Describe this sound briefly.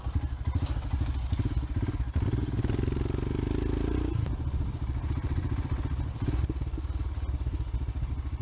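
Royal Enfield Himalayan's single-cylinder engine running on a dirt trail, the pitch rising and falling as the throttle opens and closes, over a steady low rumble.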